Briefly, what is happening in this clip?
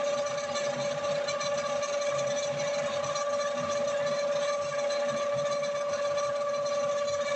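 Belt-driven plastic recycling gulla machine running steadily while waste plastic sacks are fed into its hopper.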